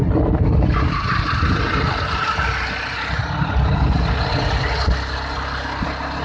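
Sport motorcycle riding along: the engine running under a steady rush of wind over the microphone, with a single sharp knock about four and a half seconds in.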